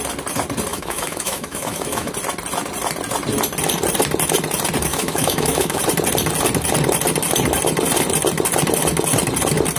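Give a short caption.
Black straight-stitch sewing machine running fast for free-motion embroidery, a rapid, even stitching clatter.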